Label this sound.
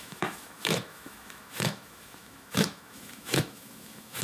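slime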